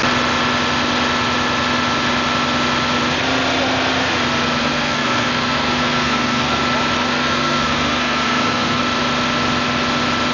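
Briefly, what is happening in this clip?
Engine idling steadily, a low hum and a higher whine that step up or down in pitch a few times.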